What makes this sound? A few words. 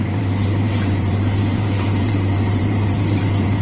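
hum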